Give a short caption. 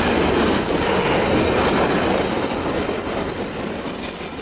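Long train of empty Babaranjang coal wagons rolling past on a curve: a steady rumble of wheels on rail with clickety-clack over the joints, and a thin high-pitched wheel squeal that comes and goes.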